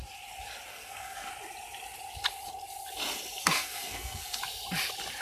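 Garden hose spraying water onto a pig's back and head: a steady hiss of spray with a thin steady tone under it, and a couple of sharp knocks near the middle.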